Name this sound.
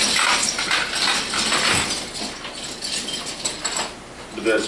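parts handling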